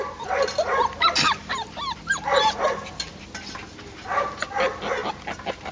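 Puppies yipping and whining as they play-fight, a string of short, high, squeaky calls that come in two spells.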